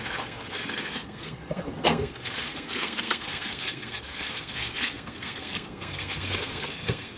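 Plastic courier mailer and bubble wrap crinkling and rustling as a package is pulled out by hand, with a sharp plastic crackle about two seconds in. A dove coos low in the background.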